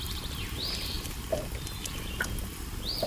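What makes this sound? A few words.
bird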